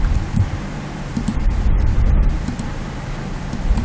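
A few faint computer mouse clicks over a low, steady background hum.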